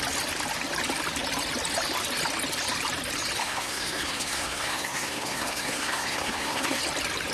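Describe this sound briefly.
Small waterfall trickling and splashing steadily into a pool, a faint, even rush of falling water.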